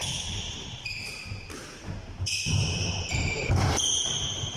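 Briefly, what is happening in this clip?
A squash rally: the ball is struck and hits the walls with irregular sharp knocks, mixed with short high squeaks of shoes on the court floor.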